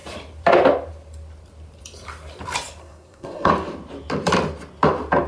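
Plastic cupcake-shaped slime container being opened and handled: about six sharp plastic clicks and knocks, the loudest about a second in and just before four seconds.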